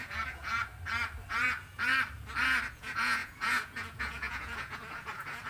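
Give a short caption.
A flock of domestic laying ducks quacking.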